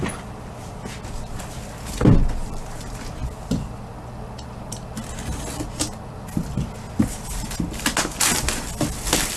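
A cardboard shipping box being handled and opened: one loud thump about two seconds in, then light clicks and scrapes, and a few short rasping noises of tape or packaging near the end.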